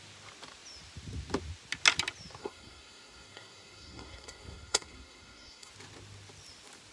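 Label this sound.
dishes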